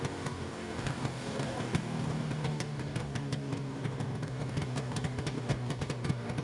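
Suzuki XR400 snowmobile's twin-cylinder two-stroke engine running steadily on its run test, with irregular sharp clicks over the steady engine note.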